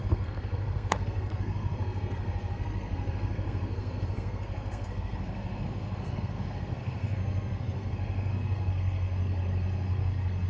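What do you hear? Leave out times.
Toyota Tundra's 5.7-litre V8 idling steadily, a low even hum.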